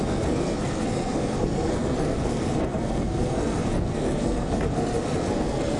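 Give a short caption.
Class 171 Turbostar diesel multiple unit running along the line, heard from the cab: a steady, loud rumble of underfloor diesel engine and running gear.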